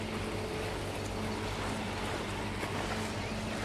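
A large boat's engine running with a steady low drone, over an even rushing noise.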